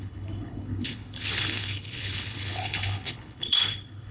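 Sugar sprinkled by hand onto raw empanadas on parchment paper, a soft sandy hiss in a few sweeps. It is followed near the end by one sharp, short click with a brief ring, over a faint steady hum.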